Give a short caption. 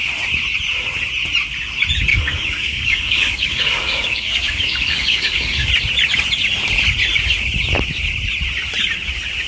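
A large flock of chickens calling: a steady, dense chatter of many overlapping high-pitched cheeps and clucks.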